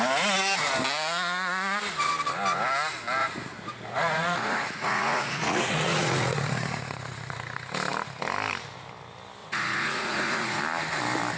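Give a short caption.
Motocross dirt-bike engines revving, their pitch rising and falling again and again as the riders work the throttle, several bikes in turn.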